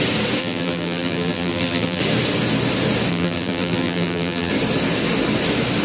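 Minced garlic sizzling in hot oil in a frying pan while a wooden spatula stirs it, as it is taken to a light brown over medium heat. The sizzle is steady and sits over a constant low rumble.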